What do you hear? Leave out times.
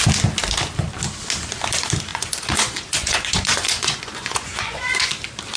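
Cadbury Dairy Milk chocolate bar wrapper being opened by hand.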